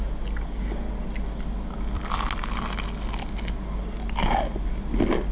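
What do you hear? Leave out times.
Close-miked eating: chewing and biting.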